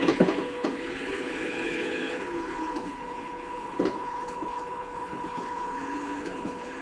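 Small electric drive motors of a wheeled Arduino line-following robot whining steadily as it drives and turns, with a few light knocks. The whine cuts off just before the end as the robot reaches the maze's end spot and stops.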